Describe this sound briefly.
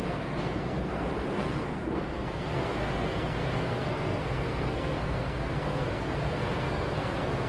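Steady, loud rush of an underground stream in a narrow cave passage, with the splashing of wading through it.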